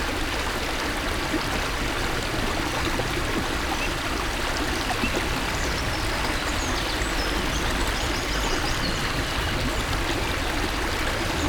Klein Wall, Grünheide - river Löcknitz flow
river Löcknitz flow
(SD702, MKH8020 AB)
Grünheide (Mark), Germany, April 2016